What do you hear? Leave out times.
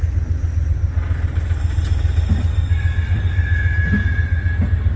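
Amtrak passenger coaches rolling past at trackside: a steady low rumble.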